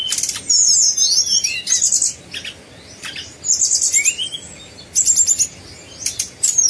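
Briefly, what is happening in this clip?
Caged brown-chested jungle flycatcher (SRDC) singing non-stop: a fast, varied run of high whistled notes and trills.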